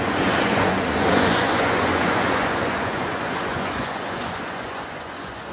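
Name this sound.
ocean waves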